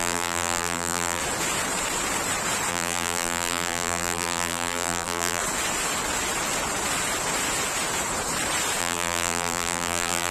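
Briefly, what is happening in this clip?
Express passenger train running at speed: a steady, unbroken rush of running and wind noise, with wind buffeting the microphone.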